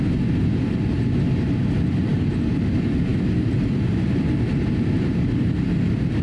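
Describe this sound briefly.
Steady cabin noise inside a Boeing 787-8 airliner climbing after takeoff: the deep, even rush of its GEnx engines and the airflow over the fuselage, with a faint steady hum above it.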